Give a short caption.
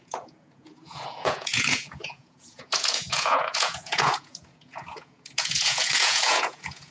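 A hockey trading-card box and its packaging being torn and crinkled open, in repeated crackling bursts with short pauses.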